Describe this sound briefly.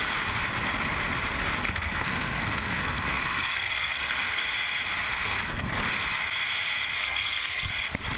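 Loud, steady rush of freefall wind blasting over a skydiver's helmet-camera microphone.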